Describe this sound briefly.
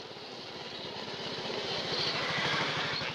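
Rental go-kart's small engine running under throttle, with rapid, evenly spaced firing pulses and a tractor-like sound.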